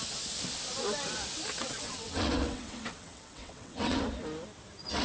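Steady hiss for about two seconds, then three loud, heavy breaths from a man close to the microphone, roughly one every second and a half.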